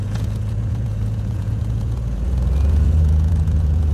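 Piston engine and propeller of a small single-engine high-wing plane running steadily as it taxis, heard from inside the cabin. A little over one and a half seconds in, the engine note drops lower and gets louder.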